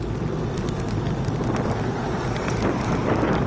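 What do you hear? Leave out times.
Wind buffeting an action camera's microphone with steady road noise while riding a road bike at speed.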